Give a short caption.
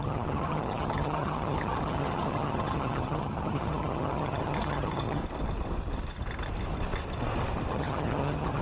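Mountain bike rolling fast down a dirt and gravel trail: a steady rush of wind buffeting the microphone, mixed with tyre rumble on the loose surface and small rattles from the bike.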